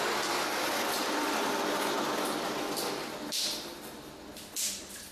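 Water from a leak running and splashing steadily, dying down after about three seconds, followed by three sharp splashes near the end.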